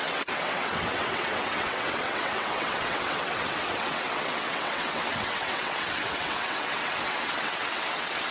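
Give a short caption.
A waterfall about 20 m high pouring over limestone and rock: a loud, steady rush of falling water that does not change.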